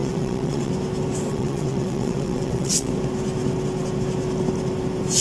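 Rubber eraser rubbing on drawing paper in a few short, faint strokes, the loudest near the end.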